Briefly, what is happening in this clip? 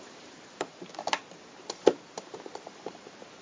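Light clicks and taps of craft materials and tools being handled.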